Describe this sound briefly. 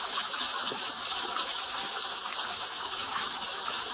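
Steady creek-side ambience: water trickling and flowing, with a constant high-pitched hiss above it.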